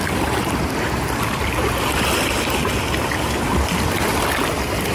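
Shallow sea water lapping and washing at the shoreline, a steady wash with a few small splashes.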